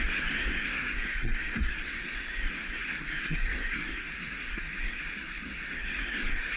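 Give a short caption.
Rushing whitewater of a river rapid heard from a kayak, with scattered low thumps from paddling and water against the boat.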